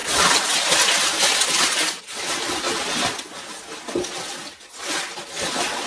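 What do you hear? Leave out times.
Packaging rustling and crinkling in the hands as items are unpacked and sorted, in several irregular spells with a few light clicks.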